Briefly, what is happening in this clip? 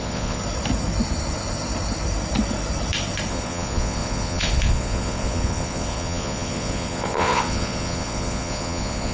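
Steady high-pitched cricket trill, with scattered knocks and clicks from the flashlight and its packaging being handled.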